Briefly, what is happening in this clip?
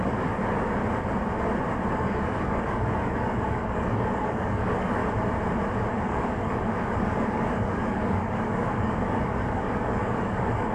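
Onboard running noise of a Sapporo Municipal Subway 9000 series rubber-tyred train with Hitachi IGBT inverter drive, running steadily through the tunnel at an even speed. It is a loud, unchanging rumble with a faint steady whine on top.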